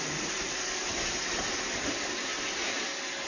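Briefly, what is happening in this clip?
iRobot Roomba 761 robot vacuum running as it drives across the floor: a steady hiss of its vacuum motor and brushes.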